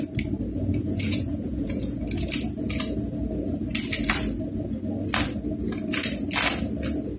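A 3x3 speedcube being turned quickly by finger tricks through an OLL algorithm: a fast, uneven run of light plastic clicks and clacks as the layers snap round. A thin steady high-pitched whine sits behind the clicks from about half a second in.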